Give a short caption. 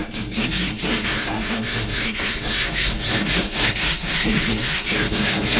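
Sandpaper on a hand block scraping back and forth across a steel plate in rapid strokes, roughing up the surface before painting.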